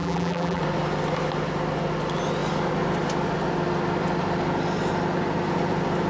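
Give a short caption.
Microwave oven running with a steady, even hum made of several constant tones, and a few faint clicks, while it heats a bar of soap.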